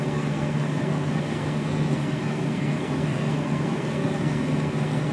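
Steady low hum over an even hiss, with nothing else happening: the background noise of the recording while no one speaks.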